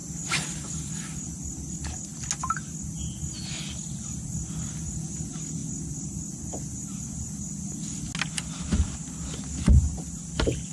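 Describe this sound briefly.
Open-water ambience on a bass boat: a steady high insect drone and a low hum. Scattered small clicks and knocks come from rods and tackle being handled.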